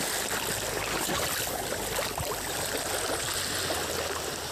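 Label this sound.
water lapping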